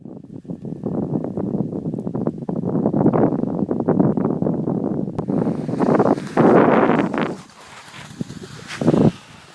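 Skis running over spring snow with wind buffeting the microphone: a loud, rough scraping rush that drops away about three-quarters of the way through, with one short burst near the end.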